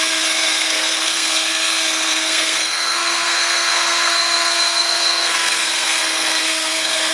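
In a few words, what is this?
cordless drill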